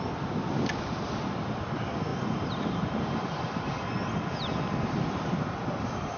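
Steady low rumble of city traffic, with a few faint, short high chirps and one faint click.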